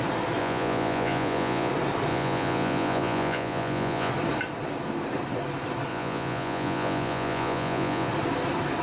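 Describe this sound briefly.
Whirlpool Primo 1406 UM front-loading washing machine in its rinse cycle, the motor turning the drum while water and wet laundry slosh inside, steady throughout.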